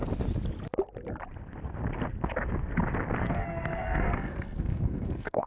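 Sea waves sloshing and splashing against a GoPro held at the water's surface, with wind buffeting the microphone. About a second in, the sound turns abruptly muffled and gurgling as the camera dips into the water, with irregular splashes as it bobs in and out.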